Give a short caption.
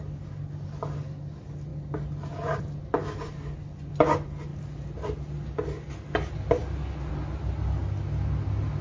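A serving spoon scraping and knocking against a non-stick frying pan while bulgur pilaf is spooned out onto a glass plate: about a dozen irregular clinks and taps, over a low steady hum.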